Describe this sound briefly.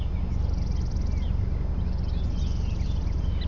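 Many birds chirping and singing over a steady low rumble.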